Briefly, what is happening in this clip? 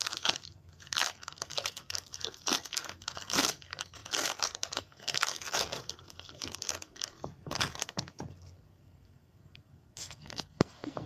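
Foil wrapper of a Pokémon booster pack crinkling and tearing as it is wrestled open by hand, a stubborn pack that won't tear easily.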